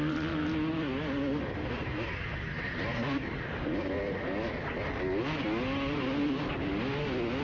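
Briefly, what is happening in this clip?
2006 Honda CR250 two-stroke 250 cc motocross engine heard from on board, revving hard, its pitch rising and falling over and over as the bike is ridden through sand holes.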